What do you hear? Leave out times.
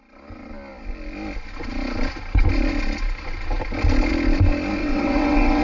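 Small-bore two-stroke dirt bike engine revving up and down as it is ridden hard along a woods trail, heard from a helmet-mounted camera, with frequent low thumps and knocks.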